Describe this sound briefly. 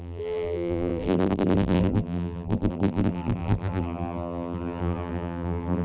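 Fireworks display: aerial shells bursting one after another with sharp bangs and a low rumble between them.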